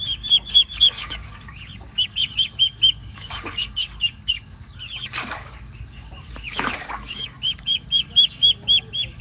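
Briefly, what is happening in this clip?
Muscovy ducklings peeping.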